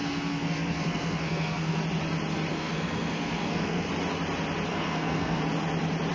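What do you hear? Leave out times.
Tata Hitachi long-reach excavator's diesel engine running steadily while its boom is worked, a constant low drone with no change in pitch.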